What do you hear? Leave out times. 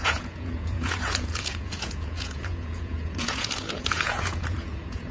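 Gift-wrapping paper rustling and crinkling in irregular bursts as it is folded around a box, with a few soft knocks and a steady low hum underneath.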